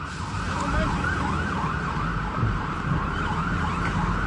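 Emergency vehicle siren in a fast yelp, its rising wail repeating about two to three times a second. Under it is the low rumble of a moving vehicle, heard from inside its cabin.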